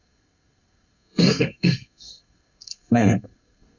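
A person coughs twice, short and sharp, about one and a half seconds in, before a single spoken word.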